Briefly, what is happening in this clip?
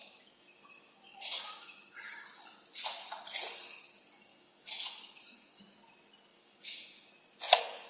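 Computer mouse and keyboard clicks: short, sharp clicks at irregular intervals, sometimes two or three close together, over a faint steady hum.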